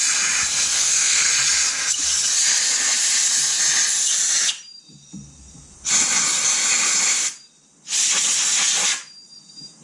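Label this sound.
air blow gun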